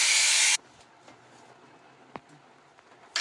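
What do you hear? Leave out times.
Electric angle grinder running with an abrasive disc, grinding the edge of a small printed circuit board: a steady whine over grinding noise.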